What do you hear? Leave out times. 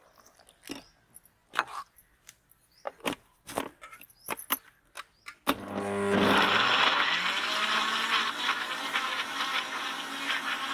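Electric blender liquidising pineapple chunks with sugar and water. After a few knocks.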